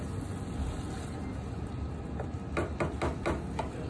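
A spatula stirring chicken in a thick tomato sauce in a skillet, over a faint sizzle. From about halfway in, a quick run of sharp knocks as the spatula strikes the pan.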